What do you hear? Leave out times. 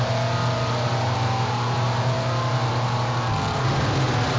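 Harsh noise recording: a loud, unbroken wall of distorted static with a steady low drone underneath, changing little over the stretch.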